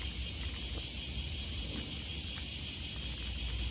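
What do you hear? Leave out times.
Steady, high-pitched chorus of insects trilling without a break.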